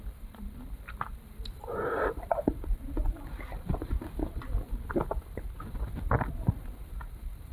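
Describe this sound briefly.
Close-miked mouth sounds of a person eating an ice cream bar: scattered wet smacks and clicks while chewing.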